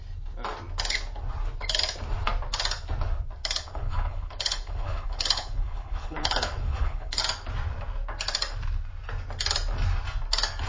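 Hand-lever rotary shear cutting sheet metal, a sharp crunching click with each stroke of the lever, about two strokes a second, over a steady low rumble.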